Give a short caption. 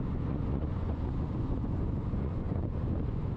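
Cruiser motorcycle engine running steadily while riding at road speed, with wind buffeting the handlebar-mounted microphone.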